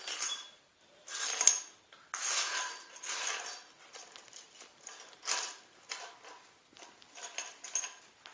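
A bunch of metal house keys jingling and clinking against each other and the stone tiles as a Labrador puppy chews, paws and drops them, in about five irregular bursts with short pauses between.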